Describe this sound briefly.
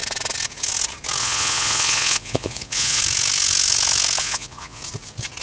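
Waterproof sandpaper rubbed back and forth along the cut edge of a piece of chrome-tanned leather.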